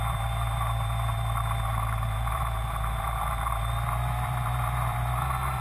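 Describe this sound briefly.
Camera copter's motors and rotors running steadily in flight, heard from the onboard camera.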